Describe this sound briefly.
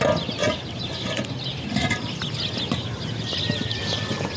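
Hollow concrete blocks set down on top of one another, making a handful of sharp knocks of block on block.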